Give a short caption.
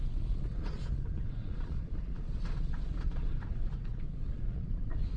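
Inside a Hyundai car's cabin.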